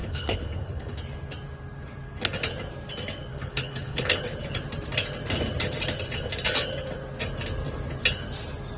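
Scattered light clicks and rattles of a wire bird cage as the lovebirds inside shift and grip the bars, with a few sharper ticks spread through and a low hum underneath.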